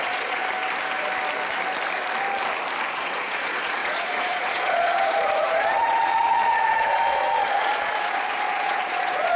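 Studio audience applauding steadily, with cheering voices rising over the clapping in the second half.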